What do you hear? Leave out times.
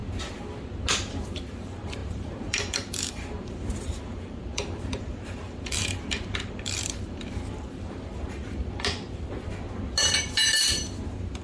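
Steel wrenches clinking against the camshaft armature and its bolt on a Mercedes M119 V8 as the armature is held and its bolt loosened. Scattered light clinks.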